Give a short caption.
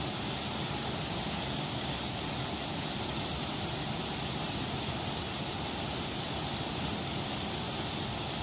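Waterfall rushing, a steady unbroken hiss of falling water.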